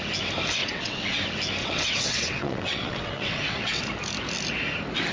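Fishing reel being wound in against a hooked fish on a heavily bent rod, its mechanism ticking with scattered sharp clicks over a steady hiss.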